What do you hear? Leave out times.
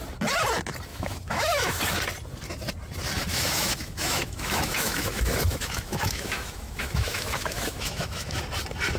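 Nylon gear bags rustling and rubbing, with scrapes and knocks, as gear and a wooden plate are pulled out while unpacking.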